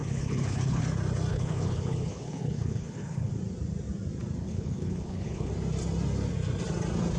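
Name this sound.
vehicle engine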